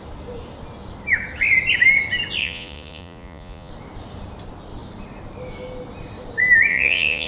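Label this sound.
songbird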